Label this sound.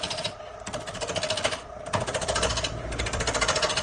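wood lathe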